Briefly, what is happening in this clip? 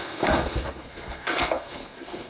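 A cardboard product box being handled and opened by hand: cardboard rubbing and scraping, with four sharp knocks and clicks as the box is turned and its seal picked at.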